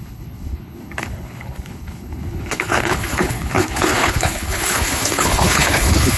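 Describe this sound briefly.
A tree trunk cracking and splintering as it gives way.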